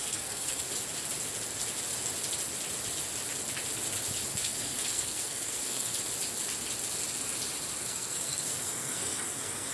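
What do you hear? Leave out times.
Heavy rain falling steadily onto a balcony's plank decking and glass railing panels: an even, unbroken hiss of countless drops.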